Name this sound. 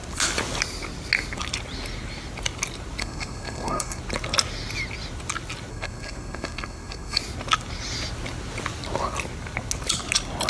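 chewing gum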